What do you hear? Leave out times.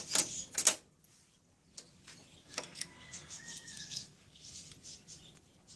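Clicks and knocks from the laser printer's opened chassis and formatter board being handled.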